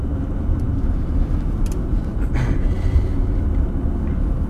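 Steady low rumble of a car driving, engine and road noise heard from inside the cabin, with a couple of faint clicks around the middle.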